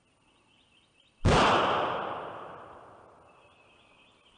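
A single rifle shot about a second in, sharp and very loud, its report echoing through the woods and dying away over about two seconds.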